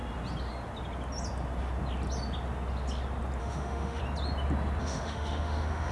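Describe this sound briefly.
Distant diesel-hauled freight train crossing a long stone-arch bridge.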